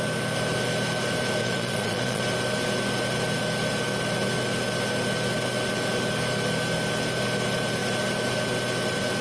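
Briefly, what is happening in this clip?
Filament extrusion line with its spool winder running in auto mode: a steady motor hum with a constant high whine on top, unchanging throughout.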